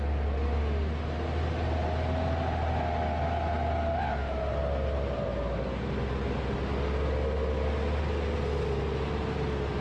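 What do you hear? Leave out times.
Isuzu Deca 320 sugarcane truck's diesel engine roaring under load as it hauls a full trailer uphill, its note shifting up and down as engine speed changes.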